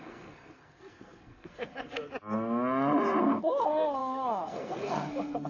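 A cow mooing once, loudly: a long call starting about two and a half seconds in and lasting about two seconds, its pitch bending higher toward the end.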